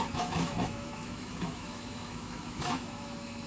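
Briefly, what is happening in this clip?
JCB 3DX backhoe loader's diesel engine running under digging load, a steady drone with a slightly wavering hydraulic whine. Sharp metallic knocks and clanks from the backhoe arm and bucket come in bursts as it cuts and scrapes into the soil.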